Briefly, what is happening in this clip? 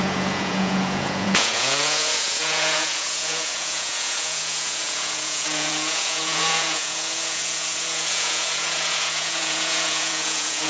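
A high-pressure water jet hisses against a fibreglass boat hull, blasting off barnacles and marine growth, over the steady hum of the pressure-washer pump.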